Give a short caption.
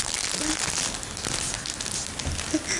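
Rustling and crinkling as a baby grabs and mouths a soft toy cube on the bedding, with scattered small clicks.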